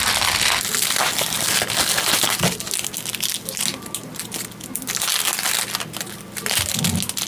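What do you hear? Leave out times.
Crinkling and rustling of plastic packaging as a padded mailer is opened and small clear plastic bags of nail parts are unpacked, in a dense run of irregular crackles.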